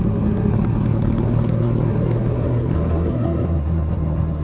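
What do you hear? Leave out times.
Kawasaki W650 parallel-twin motorcycle engine running steadily under way, the engine note dipping briefly a few times as the throttle changes.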